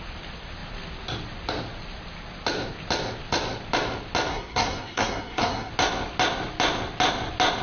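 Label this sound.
blade on nails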